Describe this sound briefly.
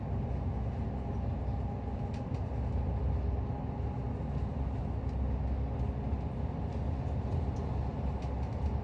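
Double-decker bus cruising at steady speed on an expressway, heard inside the cabin: a continuous low engine drone and tyre rumble, with a few brief rattles.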